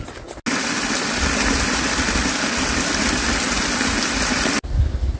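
Steady rush of running water, starting abruptly about half a second in and cutting off just as abruptly about a second before the end. Footsteps on the trail come just before and just after it.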